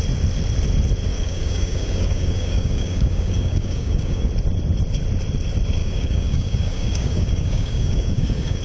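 Wind buffeting an outdoor microphone: a steady low rumble, with a few faint clicks near the end.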